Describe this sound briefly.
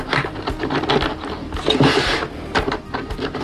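Wooden pieces of the Steuerrad puzzle box clicking and clacking irregularly as hands slide and turn its arms and levers.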